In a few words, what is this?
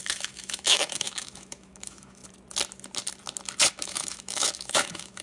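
card pack wrapper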